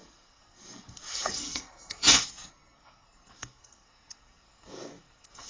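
Pencil drawing a line along a plastic set square on paper: a short scratchy stroke about a second in, then a sharp tap, the loudest sound, shortly after.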